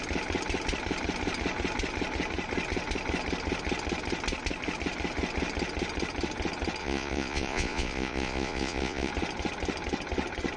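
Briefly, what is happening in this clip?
Small stationary diesel water-pump engine running steadily with an even, rapid beat, its fuel supply fault cleared so it runs without faltering.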